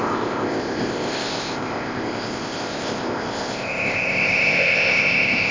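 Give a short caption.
Tokyu 2020 series electric train rolling slowly into the station with a steady rumble of wheels on rail.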